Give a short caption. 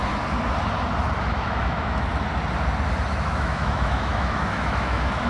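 Steady road-traffic noise: an even hiss over a low rumble that holds level throughout, with no single vehicle standing out.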